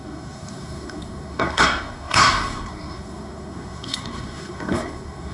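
Hard plastic NGC coin slabs clacking against each other and the wooden table as one is set down and another picked up: a quick pair of clicks about one and a half seconds in, the loudest clack just after, then a couple of softer taps later.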